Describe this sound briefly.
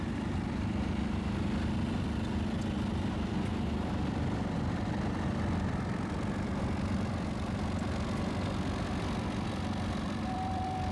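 Antique engine running steadily with a dense, even beat.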